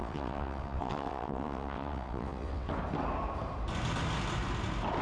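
A padel rally: a string of sharp ball hits, racket strokes and bounces, about every half second to a second, with a short stretch of hiss near the end.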